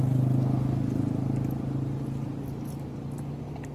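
A motor vehicle passing on the road, its engine a steady low drone that is loudest at the start and fades away as it drives off.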